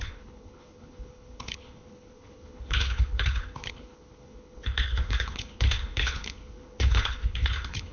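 Typing on a computer keyboard: short runs of key clicks, a word at a time, separated by brief pauses, with dull thuds of the keys bottoming out under them. A faint steady hum lies beneath.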